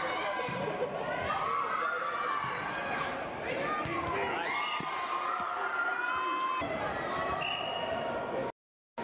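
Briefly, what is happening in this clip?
Many girls' voices shouting and calling over one another in a large, echoing gym, with the thuds of a volleyball being struck and bouncing on the hardwood floor.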